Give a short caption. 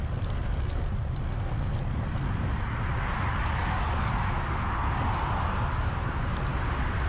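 Wind rumbling steadily on the microphone.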